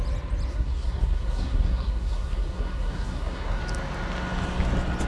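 Steady low rumble of a boatyard travel lift's engine running as the lift takes up its slings.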